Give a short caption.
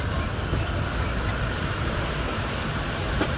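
Steady low background rumble, with a few faint short metal clicks as a hex key works the set screw on a blower bearing's locking collar.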